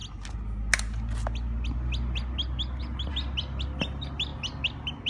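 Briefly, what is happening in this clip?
Newly hatched chicken chick peeping.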